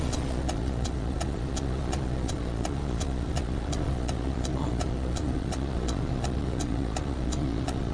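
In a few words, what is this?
car engine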